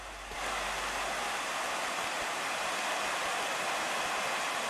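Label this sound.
rushing water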